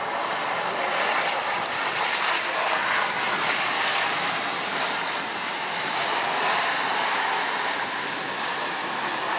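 Airbus A380 jet engines heard as the airliner rolls out along the runway just after touchdown: a loud, steady rushing noise with no clear pitch.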